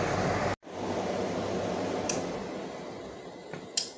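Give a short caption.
Split AC indoor unit's blower fan running with a steady rush of air. After a cut.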